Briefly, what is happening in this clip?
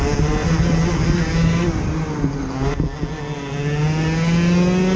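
IAME KA100 100cc single-cylinder two-stroke kart engine at racing speed, heard onboard. Its pitch climbs along the straights and drops several times for the corners.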